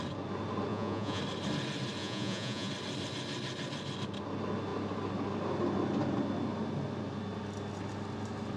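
Metal lathe taking a light facing cut across a casting held in a four-jaw chuck: the tool cuts with a rasping hiss, with a short break just after the start, and the cut stops about three and a half seconds in. The lathe's motor and gearing keep running steadily after that.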